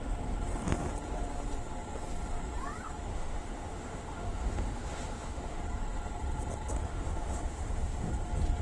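Pakistan Railways passenger train running along a station platform, heard from an open coach window: a steady rumble of the coaches on the track.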